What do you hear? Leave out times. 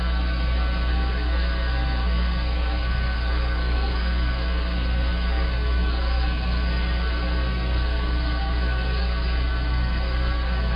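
Steady low electrical hum at a very low level, unchanging throughout, with no other sound over it.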